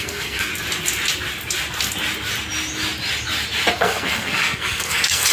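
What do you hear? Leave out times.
Stiff hand brush scrubbing a soapy concrete wall in quick, rhythmic strokes.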